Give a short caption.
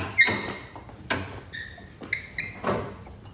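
A wheeled body dolly carrying a bare car shell is pushed across a concrete workshop floor, with repeated knocks and clunks and short high squeaks.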